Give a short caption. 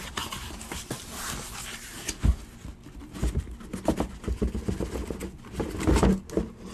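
Sealed Panini Dominion basketball card boxes being handled and opened: wrapping crinkling and tearing, cardboard scraping, and many sharp knocks as boxes are moved and set down on the table.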